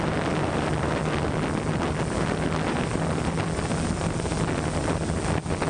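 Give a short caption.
DJI Inspire quadcopter's motors and propellers humming steadily in flight, one constant low hum, with rushing wind noise on the microphone.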